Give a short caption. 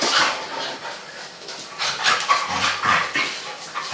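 Two dogs play-fighting on a dog bed: scuffling and panting.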